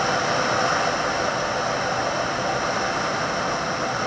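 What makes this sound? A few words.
motorcycle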